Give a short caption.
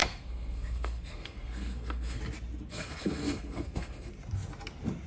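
Hands working a canvas soft-top's tie-down rope onto a metal rope hook: rubbing of rope and canvas with a few light clicks, over a low steady hum.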